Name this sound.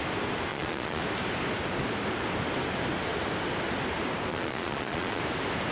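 river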